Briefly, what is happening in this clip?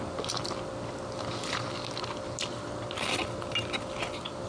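Two people eating KFC fried chicken and a spicy chicken sandwich: scattered soft crunches of the fried breading and chewing mouth sounds, over a faint steady hum.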